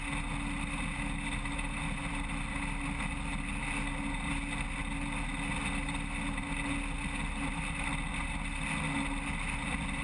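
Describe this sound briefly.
Tyres running over an open steel grid bridge deck, heard as a loud, steady hum mixed with the 1993 Road King motorcycle's engine and wind noise, with no change in speed.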